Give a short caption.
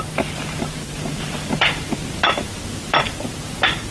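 Hand axe chopping into a green oak log, hewing its surface.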